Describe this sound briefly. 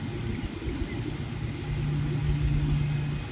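Blade 350 QX quadcopter's four brushless motors turning its props on the ground under low wind rumble on the microphone.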